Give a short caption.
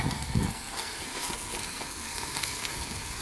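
Mountain-bike tyres rolling over a sandy dirt track, a steady crackling hiss.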